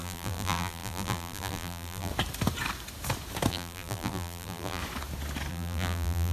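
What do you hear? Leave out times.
Hoofbeats of a shod horse cantering on arena sand.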